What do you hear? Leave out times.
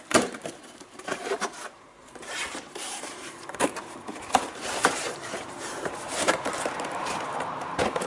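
A pocket-knife blade scraping and slitting packing tape on a cardboard box, with short tearing and scraping strokes and clicks.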